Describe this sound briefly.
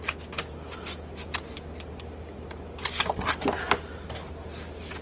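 Sheets of thick 12-by-12 cardstock in a paper pad being turned over one after another, with irregular rustles and flaps of stiff paper.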